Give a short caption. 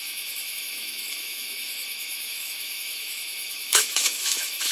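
Bowtech Diamond Razor's Edge compound bow firing.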